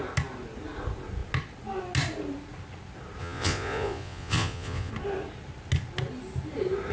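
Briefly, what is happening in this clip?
Lock pick working the pin tumblers of a brass mortise cylinder under a tension wrench.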